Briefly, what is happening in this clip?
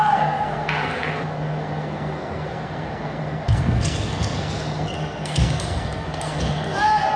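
A table tennis rally.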